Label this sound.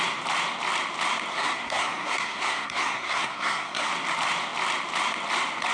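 applause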